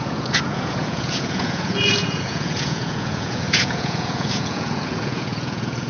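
Two dogs scuffling and play-fighting on brick paving: a few sharp clicks and a brief high squeak about one and a half seconds in, over a steady background rumble.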